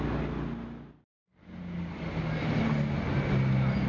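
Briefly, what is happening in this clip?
Sports car engines running at low revs in slow street traffic, a steady low rumble with small rises in pitch.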